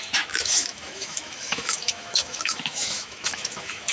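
Mouth sounds of eating instant noodles: chewing and slurping. Irregular sharp clicks come from wooden chopsticks on plastic bowls and from smacking lips.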